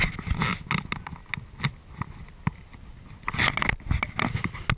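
Irregular sharp clicks, knocks and rattles close to a rider's helmet-mounted camera, with a cluster of them about three and a half seconds in: handling and movement noise while mounted on a horse.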